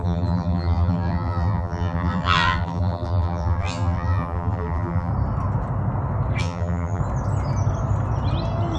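Blue-throated macaws giving harsh squawks: three short calls, about two, three and a half, and six seconds in, the first the loudest. Faint high chirps and a steady low background rumble run underneath.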